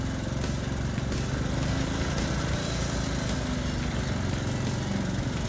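Riding lawn mower's small engine running steadily while the mower drives along a trail.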